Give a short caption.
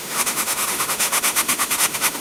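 Black felt-tip marker rubbing on lined notebook paper in quick back-and-forth colouring strokes, faint and scratchy, with a few short breaks.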